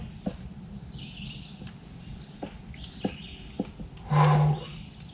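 Songbirds chirping repeatedly in the woods, with a few faint clicks, and a single short, low, steady-pitched grunt-like sound about four seconds in that is the loudest thing heard.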